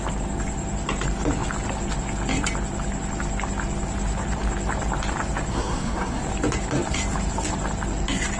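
Fish and potato curry bubbling in a steel pot, with a few light clinks as a metal ladle stirs it gently.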